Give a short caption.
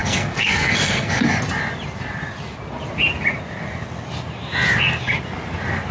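Small birds chirping on and off, short high calls scattered throughout.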